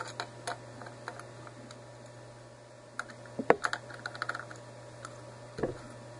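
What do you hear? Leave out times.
Small scattered clicks and taps of fingers and a small tool working on metal and plastic parts inside an opened laptop's underside, around the heatsink and heat pipe.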